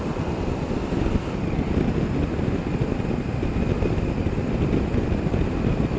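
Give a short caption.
Wind rushing over the microphone, with a Honda Africa Twin CRF1000L's parallel-twin engine running underneath as the motorcycle rides through traffic.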